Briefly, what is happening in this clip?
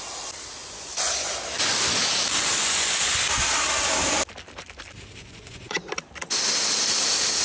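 A run of short, abruptly cut car-cleaning sounds.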